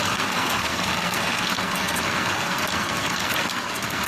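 Rain falling on a sailboat's cabin top and windows: a steady hiss dotted with many small drop ticks, over a low steady hum.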